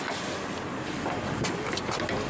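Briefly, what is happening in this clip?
Lug bolts being unscrewed from an alloy wheel by hand and with the stock lug wrench: many small metallic clicks and rattles throughout.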